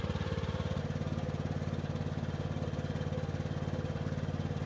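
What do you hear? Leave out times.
Homemade portable log bandsaw mill running steadily with a constant low engine note; its tone shifts slightly a few times.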